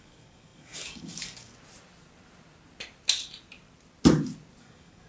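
Dry, starch-coated bar soap crumbled and snapped between fingers: a few crumbly crunches, then sharp cracks, the loudest with a dull thud near the end.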